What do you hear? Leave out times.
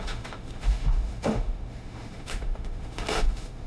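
Sealed cardboard trading-card boxes and their plastic wrap being handled and torn open, with foil card packs rustling as they come out: a string of short crinkles, taps and clicks.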